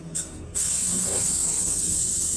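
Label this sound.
bus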